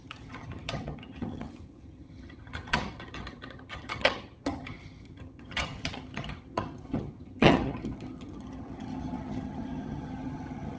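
A wooden window frame being worked open: rattles and knocks of the frame and latch, with one loud bang about seven seconds in. From about nine seconds in, a steady noise from outside comes through the open window.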